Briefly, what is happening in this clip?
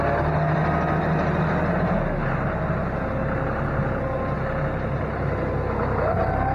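John Deere utility tractor's diesel engine running under load as it drags a rear box blade through loose clay and sand, with a steady whine that steps up and down in pitch several times as the revs change.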